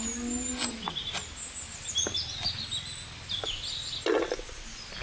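Outdoor ambience with small birds chirping and whistling, a few sharp clicks, and one short, loud noise about four seconds in.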